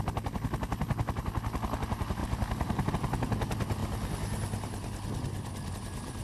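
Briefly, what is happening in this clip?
Bell UH-1 Huey helicopter turning its two-bladed main rotor on the ground.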